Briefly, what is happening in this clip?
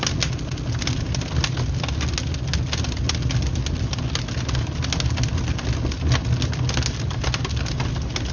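Burning lump charcoal crackling faintly: many small, irregular sharp pops and ticks over a low steady rumble.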